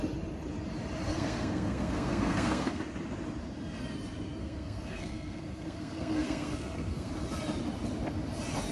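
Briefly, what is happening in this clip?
BNSF double-stack container freight train passing close at speed: loud, continuous rolling noise of steel wheels on rail, with repeated clacks as the car trucks pass over rail joints.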